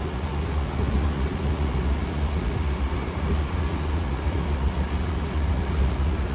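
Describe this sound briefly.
Hankyu Kobe Line commuter train running at speed, heard from inside the car: a steady low rumble of the wheels and running gear on the rails.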